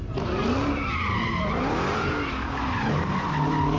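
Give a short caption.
Several muscle cars doing donuts: engines revving up and down over and over, overlapping one another, with tires squealing and skidding.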